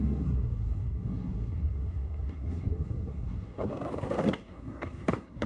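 Skateboard wheels rolling on concrete over a low engine rumble. About four seconds in comes a loud scrape, then near the end several sharp clacks as the board slams the ground in a bail.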